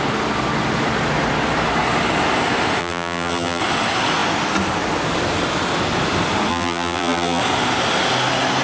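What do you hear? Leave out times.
A column of emergency vehicles, fire engines and ambulances, driving past one after another: engines and tyres on the road make a steady traffic noise.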